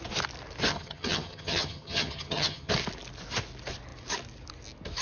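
Dry leaves being swept across a trampoline's woven mat with a brush: a dozen or so quick scratchy strokes, about two a second, each with a dry rustle and crackle of leaves.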